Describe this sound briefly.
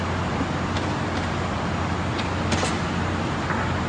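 Scattered light clicks of wooden chess pieces being set down on the board and the chess clock being pressed during a blitz game, over a steady low room hum.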